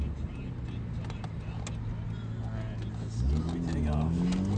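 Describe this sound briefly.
A Mazda KL-ZE 2.5-litre V6 in a 1994 Ford Probe GT, heard from inside the cabin, pulling hard from low revs.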